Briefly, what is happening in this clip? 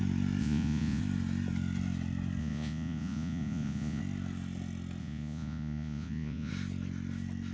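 ATV engine running as the quad is ridden over rough ground.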